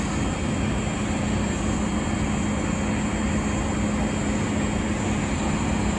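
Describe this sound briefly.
A train running steadily: a constant rumble with a low, steady hum.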